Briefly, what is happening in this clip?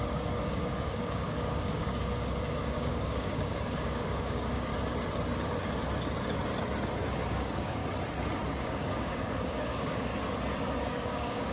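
Case IH 8260 Axial-Flow combine running steadily: a constant, heavy engine drone with a few steady tones held above it.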